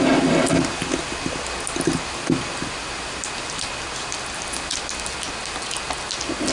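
Kitten eating soft food from a small ceramic bowl: faint, quick wet clicks and smacks of chewing and licking. A short low-pitched sound comes in the first second, and one sharper tap about two and a half seconds in.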